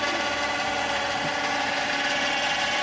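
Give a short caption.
Motor winding the cable of a makeshift pulley system rigged to drag a stuck round hay bale, running with a steady whine under load; the cable goes taut and the bale does not shift.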